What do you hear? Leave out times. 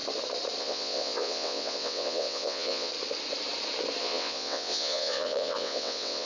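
Water at a rolling boil in a pot: a dense, continuous bubbling and popping.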